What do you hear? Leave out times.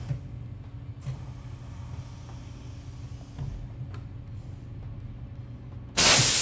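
Compressed air hissing into an ATV tire on a tire-changing machine to set the bead on the rim.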